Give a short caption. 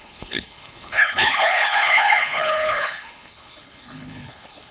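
Several chickens clucking and crowing at once.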